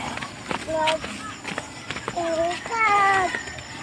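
A small child's voice: three short, high-pitched calls or babbles, the last one falling in pitch, with faint footsteps on a dirt path in between.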